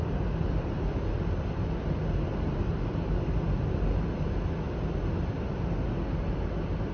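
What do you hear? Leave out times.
Steady low rumble inside a moving vehicle's cabin: engine and tyre noise while driving on a snow-covered road.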